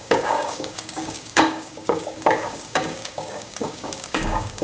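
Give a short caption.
A spatula stirring sliced onions, shallots and dried red chillies in a frying pan: a steady run of clicks and scrapes against the pan over the sizzle of the onions sautéing in oil.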